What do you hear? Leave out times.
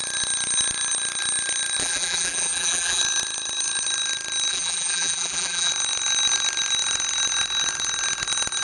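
Bird-cage alarm clock ticking faintly.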